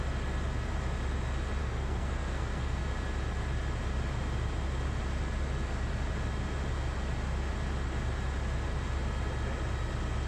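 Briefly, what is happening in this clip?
Helicopter in steady cruise flight heard from inside the cabin: a loud, even rotor and engine drone, deep and unbroken, with a faint steady whine above it.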